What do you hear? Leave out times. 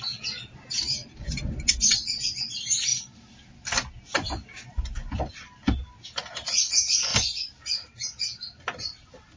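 Scattered light clicks and knocks from hands working at a car's steering wheel during a horn repair, with birds chirping in short bursts.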